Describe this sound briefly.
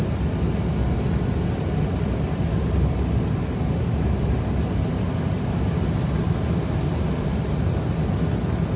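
Steady low cabin rumble of an Embraer 190's turbofan engines and the airflow past the fuselage, heard from a seat over the wing during the final descent to land. A few faint ticks sound now and then.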